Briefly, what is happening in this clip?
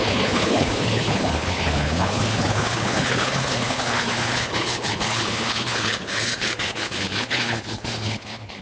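Off-road 4x4 engine running under load.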